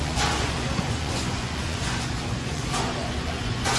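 Steady city road traffic: a continuous low rumble of engines and tyres with a constant hum, and a few brief sharper sounds on top.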